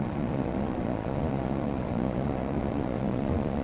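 Steady background hum and hiss with a faint, thin high-pitched whine, unchanging throughout: room tone of the recording setup.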